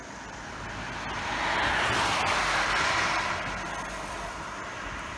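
A car passing by: road noise swells to a peak about two and a half seconds in, then fades away.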